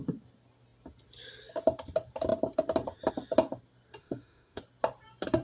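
Metal spoon scraping and clicking against the inside of a plastic blender cup while scooping out blended pepper mash. A quick run of clicks about two seconds in, then scattered taps.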